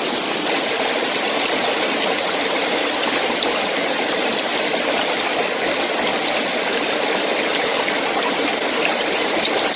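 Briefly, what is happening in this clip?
Shallow rocky stream running steadily, with a few faint clicks and knocks from stones or clay pots.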